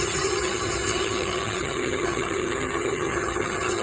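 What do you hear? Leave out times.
Saturn Vue's 3.5 L V6 idling steadily, heard up close at the belt-driven A-Premium replacement AC compressor and clutch.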